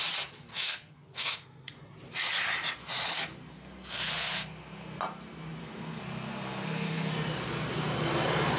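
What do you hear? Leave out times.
Aerosol can of injector cleaner sprayed in about eight short hissing bursts onto a motorcycle throttle body, cleaning the dirt out of its bore. A sharp click follows.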